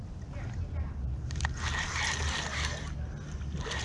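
Spinning fishing reel being cranked, a steady whirring that starts about one and a half seconds in after a click, as line is wound in, over a low rumble of wind on the microphone.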